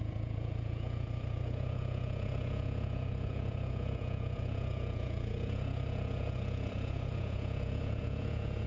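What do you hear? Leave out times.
Motorcycle engine running at a steady pitch while riding up a loose gravel track, heard from on the bike, with a strong low drone.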